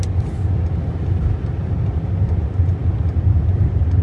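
Steady low rumble of a car driving, heard from inside the cabin, with a brief click about a quarter second in.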